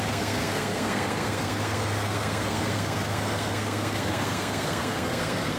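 Shallow rocky river rushing and rippling over stones: a steady water noise with a low hum underneath.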